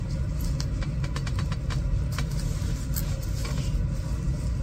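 Soft rustling and small ticks of cloth being handled and hand-sewn, loosest around the middle, over a steady low hum.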